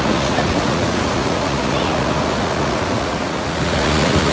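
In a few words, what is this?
ocean waves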